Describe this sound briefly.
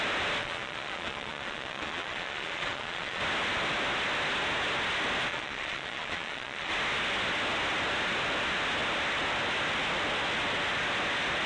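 HSD Viper 75 mm electric ducted fan jet in flight, heard from on board: a loud, even rushing hiss of fan and airflow.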